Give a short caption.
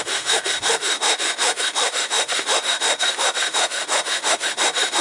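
A short metal-framed bucksaw cutting through a log.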